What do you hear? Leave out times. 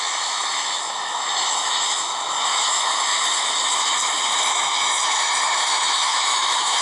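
Bombardier Q400 turboprop taxiing, its two turboprop engines and six-bladed propellers giving a steady whine with several held high tones.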